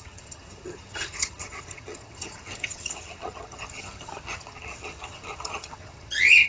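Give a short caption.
Two dogs play-fighting: panting and scuffling.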